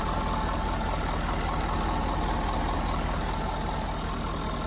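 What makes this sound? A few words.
diesel engine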